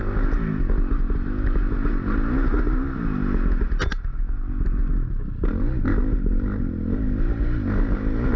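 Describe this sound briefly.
Dirt bike engine revving up and down continuously as the bike is ridden hard through a wooded trail.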